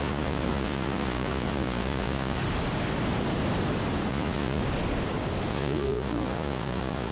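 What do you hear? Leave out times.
Rushing whitewater of river rapids: a steady, even wash of water noise.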